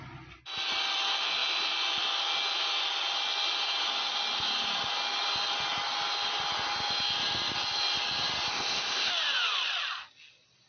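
Electric drill spinning a boring cutter down through a motorcycle cylinder bore to rebore it, running at a steady speed for about nine seconds, then switched off and winding down near the end.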